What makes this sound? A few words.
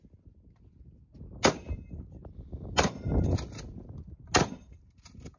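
shotgun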